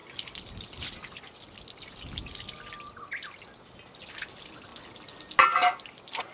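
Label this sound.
running water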